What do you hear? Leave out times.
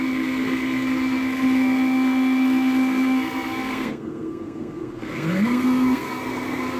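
Small electric motor of a BESDAS portable mini washing machine running steadily as it churns clothes in water.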